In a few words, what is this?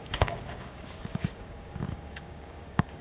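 clicks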